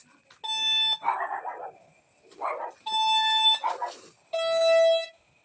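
Nokta Makro Jeotech metal detector sounding beep tones as its search coil sweeps over a target. There are three beeps of under a second each: two higher-pitched ones about a second in and about three seconds in, then a lower-pitched one near five seconds. Short rough noisy bursts come between the beeps.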